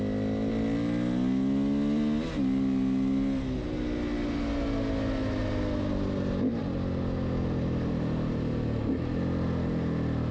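KTM 450 EXC's single-cylinder four-stroke engine under way: the revs climb, break sharply in a quick upshift about two seconds in, then the note falls slowly as the throttle eases, with two brief blips later on.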